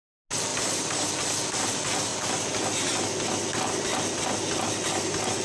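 Life Fitness treadmill running at 15% grade and 7.9 mph: a steady motor and belt hum under a runner's quick, regular footfalls, starting about half a second in.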